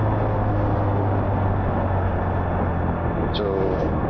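Rusi Mojo 110cc mini bike's engine running steadily while riding, a low steady hum under a wash of wind rushing over the camera's microphone.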